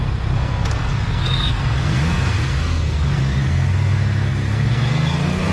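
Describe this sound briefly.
Motorcycle under way at speed: a steady engine drone under a constant rush of noise.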